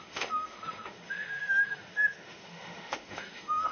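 A person whistling a few short, slightly wavering notes, the longest held for about a second, with a few sharp knocks between them.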